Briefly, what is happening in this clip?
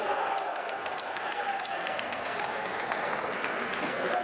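Live indoor futsal: players' shouts and calls mixed with sharp thuds of the ball being kicked and bouncing on the court, echoing in a large sports hall.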